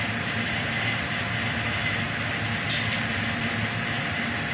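Steady hum and rushing noise of commercial kitchen machinery, with a faint click about three seconds in.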